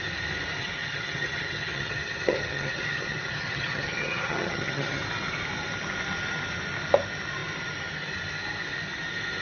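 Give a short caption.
Chicken curry with potatoes simmering in a pan on the stove, a steady hiss, with a few sharp clicks now and then.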